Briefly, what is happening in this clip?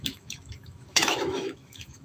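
A ladle stirring chunky chicken stew in tomato sauce in a pan: the sauce sloshes and the ladle scrapes in a few separate strokes.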